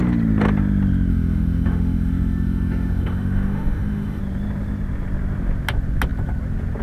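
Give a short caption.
Motor vehicles driving past and accelerating over a steady low rumble.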